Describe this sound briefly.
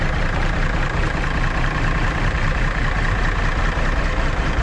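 Cummins 444 six-cylinder diesel of a 1990 Peterbilt 362 cabover idling steadily, a deep even rumble.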